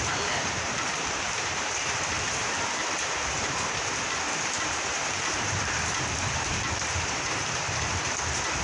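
Steady rain falling on wet, puddled ground: a constant even hiss with a few sharper drops now and then.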